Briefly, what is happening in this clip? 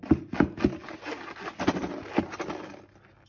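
Crinkling plastic and crackly, clicking handling noises of slime being mixed and squeezed from balloons and piping bags.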